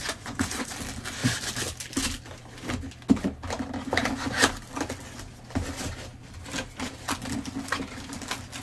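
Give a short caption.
A 2018 Bowman's Best cardboard hobby box being opened by hand and its foil-wrapped trading card packs pulled out and handled: irregular crinkling, rustling and light tapping of foil and card stock.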